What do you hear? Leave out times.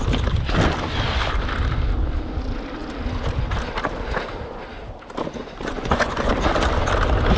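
Electric mountain bike riding down a rocky dirt trail: tyres crunching over dirt and stones with frequent clicks and knocks from the bike, over a steady low wind rumble on the microphone.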